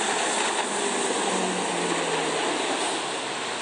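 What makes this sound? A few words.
siren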